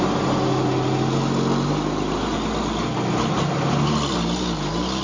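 Heavy diesel dump truck engine running as the truck moves slowly past. Its pitch rises a little about one and a half seconds in and wavers near the end.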